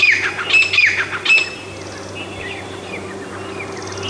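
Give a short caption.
Grey francolin calling.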